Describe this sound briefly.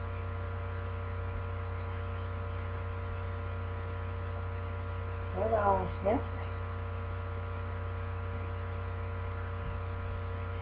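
Steady electrical hum with a set of constant tones layered over it, unchanging throughout.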